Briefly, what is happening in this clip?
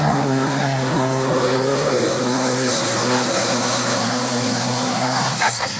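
A pulling tractor's engine running flat out under load.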